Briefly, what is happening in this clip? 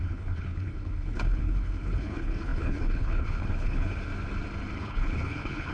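2013 Can-Am Outlander 1000 XT ATV's V-twin engine pulling away from a stop and running along a dirt trail.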